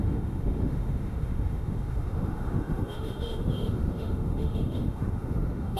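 Motorcycle riding at road speed with a steady low rumble of engine and wind on the helmet microphone. About three seconds in, a string of short beeps in quick groups of two or three, like a horn tapped several times, goes on for about two seconds.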